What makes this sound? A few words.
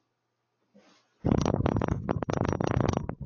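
handling noise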